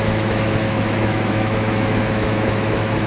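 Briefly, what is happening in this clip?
Steady mechanical hum of bakery machinery, with a constant low tone.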